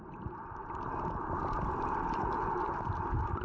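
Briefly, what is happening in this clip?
Muffled underwater noise picked up by a submerged camera: a steady rushing rumble with scattered crackling clicks.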